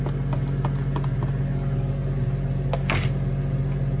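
Pineapple chunks pushed off a plastic plate into a frying pan of chicken adobo: a few light taps and knocks in the first second or so, then a sharper knock about three seconds in, over a steady low mechanical hum.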